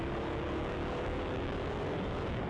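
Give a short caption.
Go-kart motor heard from the driver's seat.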